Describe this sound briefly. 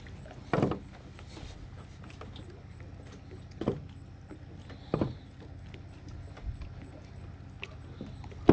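Wire-mesh crayfish trap handled on a wooden dock: about four sharp knocks and clanks of the trap.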